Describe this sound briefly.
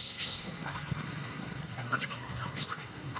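Baby long-tailed macaque giving short, high-pitched squeals several times.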